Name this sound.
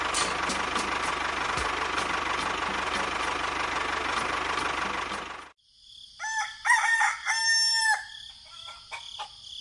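rooster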